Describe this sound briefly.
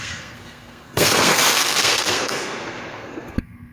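A crackling artillery-shell firework.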